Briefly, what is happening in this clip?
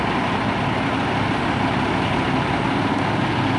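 Fire engine's diesel engine idling steadily.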